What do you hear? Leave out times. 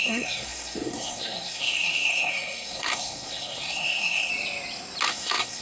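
Forest ambience: a steady high insect drone.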